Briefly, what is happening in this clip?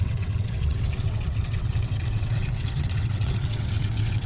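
Classic cars' engines running at low speed as the cars roll past one after another, a steady deep exhaust note throughout.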